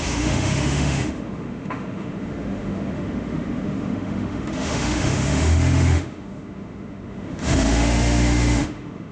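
Industrial sewing machine stitching in four short runs of a second or so each, with a steady lower hum between the runs.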